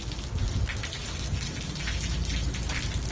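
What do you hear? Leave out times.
Monsoon rain falling steadily, with many separate drops hitting close by.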